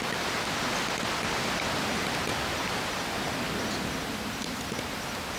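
Knife scraping shavings off a stick of fatwood: light irregular scrapes and small clicks, with a sharper click near the end, over a steady outdoor hiss.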